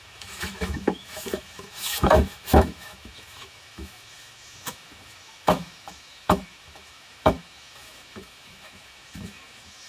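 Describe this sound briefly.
Wood being chopped with a blade: a series of sharp, irregularly spaced knocks, a few much louder than the rest, with quieter taps between.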